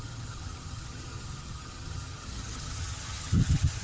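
Marinated chicken strips sizzling steadily on a ridged griddle pan over full heat, with a few low knocks about three and a half seconds in as another strip is laid down.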